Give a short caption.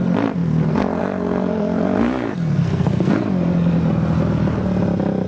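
Dirt bike engine running under load, its pitch rising and falling with the throttle.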